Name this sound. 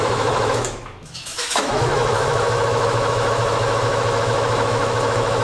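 diesel engine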